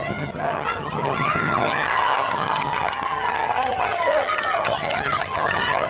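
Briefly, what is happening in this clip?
Many overlapping voices of players and spectators shouting and calling out around a youth soccer field, with no single speaker standing out.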